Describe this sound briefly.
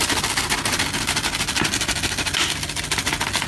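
Hand kneading and squeezing sticky homemade flour-and-water dough on a plastic board: a dense run of quick crackling clicks.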